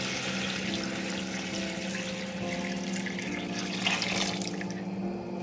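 Water poured in a steady stream from a plastic pitcher into a pot full of watercress, splashing onto the leaves. The pour stops about four and a half seconds in, with one last short splash near the end.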